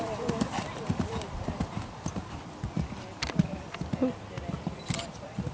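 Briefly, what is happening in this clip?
Hoofbeats of a horse cantering on grass turf, with dull, irregular thuds.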